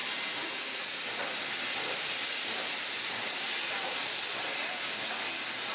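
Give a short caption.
Steam locomotive hissing steadily with escaping steam as it rolls slowly past.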